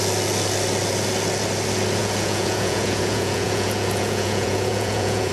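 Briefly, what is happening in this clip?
Engine of a Challenger self-propelled slurry tanker running steadily under load as it drives across the field, pulling its slurry-injector tines through the soil, with a steady hiss above the hum.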